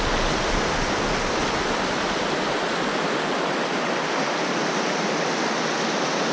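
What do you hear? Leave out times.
Steady rush of a stream's running water, slowly growing louder.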